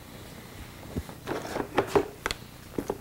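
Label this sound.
carburetor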